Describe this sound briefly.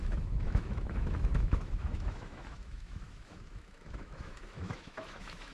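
Mountain bike riding down a rough, leaf-covered dirt trail: a steady rush of air and tyre noise with frequent knocks and rattles as the bike goes over the ground. After about half the time it grows much quieter as the bike slows.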